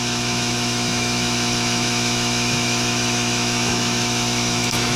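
Sparkfun hot air rework station running with its air flow set to full: a steady hum with a hiss of blowing air. A small tick near the end.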